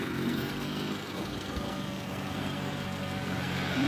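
A motor vehicle's engine running steadily at idle.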